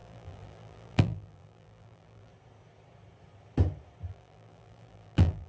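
Three sharp knocks with a dull thud in each, well spaced, on a raised plywood floor while vinyl deco tiles are being pressed down onto the glued subfloor on hands and knees.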